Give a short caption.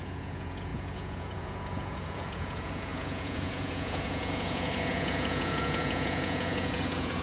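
GM 6.2-litre L92 Vortec V8 idling steadily.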